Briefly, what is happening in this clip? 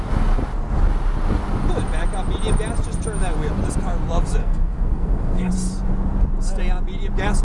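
Porsche 911 GT3's flat-six engine heard from inside the cabin on track.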